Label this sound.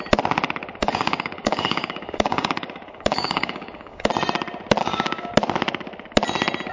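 gunshot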